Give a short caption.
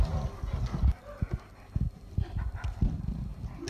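Airedale terriers play-fighting: paws scrabbling and knocking on a wooden floor.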